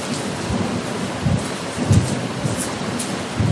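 Steady room hiss with irregular low rumbles every second or so, the background of a poor-quality recording made in a seminar hall.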